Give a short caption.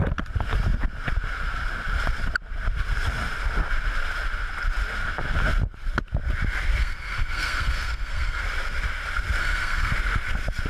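Water rushing and a body sliding down an enclosed water-slide tube, a steady loud rumble of water.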